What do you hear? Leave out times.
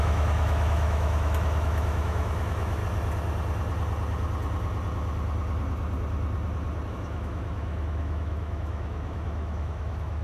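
HST Class 43 power car's diesel engine powering up from idle as the train pulls away.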